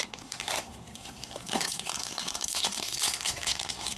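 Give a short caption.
Plastic cello-wrapped trading card packs crinkling and tearing as they are handled and opened by hand.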